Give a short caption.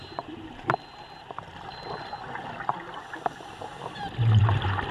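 Underwater sound around a scuba diver: a steady watery hiss with scattered small clicks.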